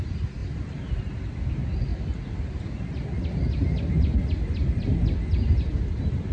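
Northern cardinal singing a run of about ten quick slurred whistles, about four a second, starting about halfway through. Under it runs the low rumble of a thunderstorm.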